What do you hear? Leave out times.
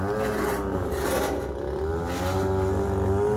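Small petrol engines of lawn-care equipment, lawnmowers and weed whackers, running close outside; one engine's pitch wavers up and down as it is throttled.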